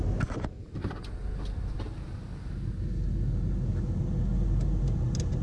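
Ford truck V8 engine idling steadily, with a few short clicks and knocks over it.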